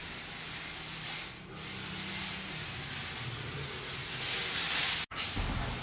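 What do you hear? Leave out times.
Handheld electric fogging machine running and spraying disinfectant mist.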